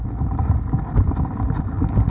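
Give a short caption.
Mountain bike rolling down a rough dirt singletrack, picked up by a bike-mounted action camera.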